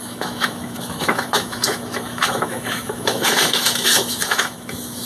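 A sheet of paper being folded and creased by hand on a tabletop: a run of crisp rustles and crackles as the folds are pressed flat, stopping shortly before the end.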